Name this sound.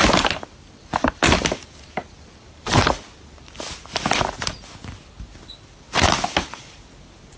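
paper bag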